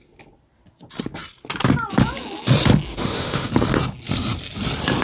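Plastic toy battle robots scraping and clattering against each other, with sharp knocks and their small gear motors whirring; it starts about half a second in after near silence.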